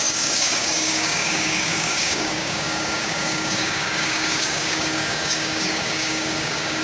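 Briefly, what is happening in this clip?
Automatic facial-tissue bag-packing machine running steadily, a continuous mechanical noise with a low tone pulsing on and off.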